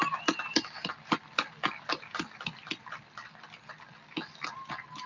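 A crowd applauding with scattered hand claps, thinning out and dying away over the seconds.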